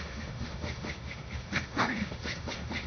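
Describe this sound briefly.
Two small dogs playing chase, making scattered faint yips and whimpers.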